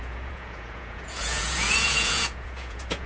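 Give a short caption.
Cordless drill boring pilot holes through a mini-split's wall-mounting plate into drywall for anchors.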